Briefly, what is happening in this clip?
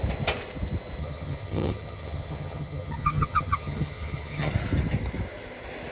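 Uneven low rumbling gusts on the microphone on an open ski slope.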